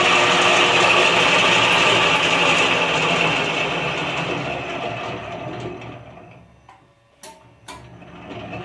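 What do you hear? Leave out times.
HMK-1901 planetary ball mill running steadily.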